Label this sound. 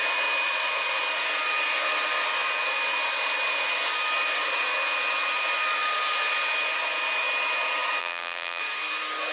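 hair dryer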